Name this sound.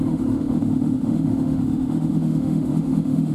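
motorcycle engine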